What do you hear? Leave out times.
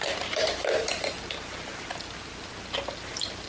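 Scattered small clicks, taps and water drips from a homemade paddle boat, a plastic bottle with plastic forks and a rubber-band-wound paper paddle, being handled over a tub of water and set in to run.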